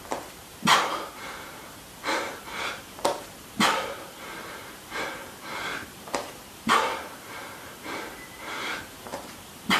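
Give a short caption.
A man's heavy breathing while doing slow push-ups.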